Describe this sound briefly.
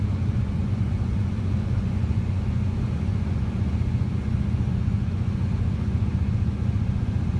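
Single-engine floatplane's piston engine and propeller running steadily, a low drone heard from inside the cabin.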